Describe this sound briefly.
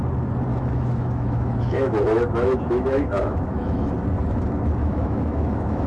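Steady cabin noise of a police patrol car driven at about 90 to 100 mph: engine drone with tire and wind noise.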